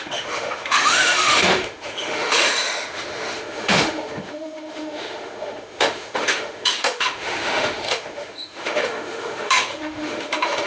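Plastic toy trucks knocking and clattering on a wooden floor as they are handled, a string of irregular sharp knocks with a few louder ones in the first four seconds.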